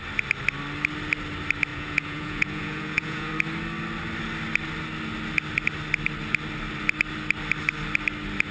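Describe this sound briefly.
Snowmobile engine running at speed with a rapid rattle of sharp ticks over it.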